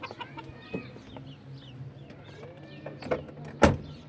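Chickens calling, many short falling chirps and clucks, with scattered knocks and a low steady hum. A single sharp knock near the end is the loudest sound.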